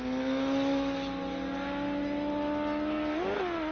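Sports motorcycle engine running hard, its pitch climbing slowly and steadily, with a quick rise and fall in pitch about three and a half seconds in.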